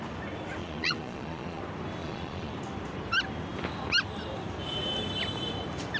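Stray puppies giving about half a dozen short, high yelps and whimpers, the loudest about three and a half seconds in, over steady background noise.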